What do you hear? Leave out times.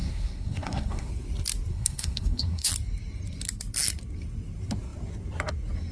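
Socket ratchet clicking in quick runs while the bolt on the bottom of a generator carburetor's float bowl is worked loose.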